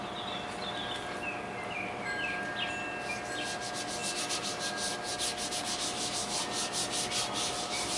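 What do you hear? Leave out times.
Hands rubbing briskly back and forth over blue masking tape on a brass sheet, smoothing it flat in quick, even strokes. The rubbing comes in two spells.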